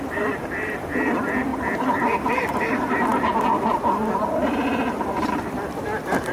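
A flock of ducks and swans calling on the river, a quick run of short repeated calls, about four a second, overlapping with other calls. A single sharp click comes shortly before the end.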